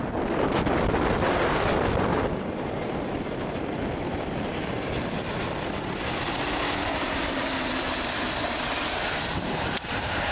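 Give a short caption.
Jet airliner engines roaring steadily, with a faint high whine, as the aircraft land and roll along the runway.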